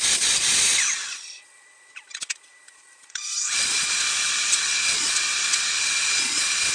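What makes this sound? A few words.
table saw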